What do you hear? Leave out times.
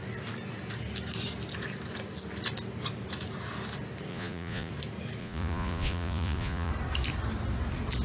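Close-miked chewing of Samyang carbonara instant noodles, with many wet mouth clicks and smacks.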